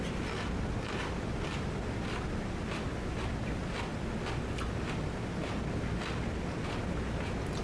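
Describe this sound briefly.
Chewing a raw Aji Limon chile pepper with the mouth closed.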